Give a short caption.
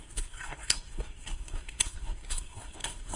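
Close-up crunching and chewing of a mouthful of dry raw sesame seeds: many small crisp crackles in quick, uneven succession.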